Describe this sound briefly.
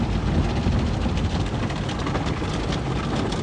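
Water spraying and pattering on a car's glass and body in an automatic car wash, heard from inside the car.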